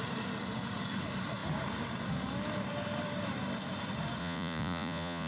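A turbine helicopter running on the ground after landing. Its engine gives a steady high whine over a low, uneven rotor rumble.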